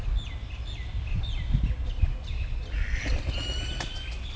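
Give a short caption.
Birds chirping by a river: many short, downward-sliding chirps.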